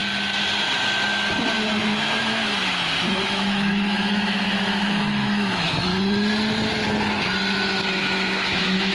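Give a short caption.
Diesel engine of a concrete pump truck running steadily.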